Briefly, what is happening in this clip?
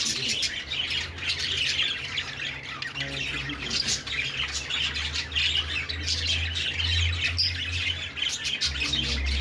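A flock of caged budgerigars chirping and warbling all together in a dense, continuous chatter.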